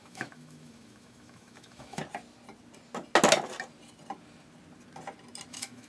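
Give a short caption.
Small metal screws and a screwdriver clicking and scraping against the plastic wheel housing of a Gryphon C-40 band saw as screws are fitted and driven in by hand. The clicks and knocks come at irregular intervals.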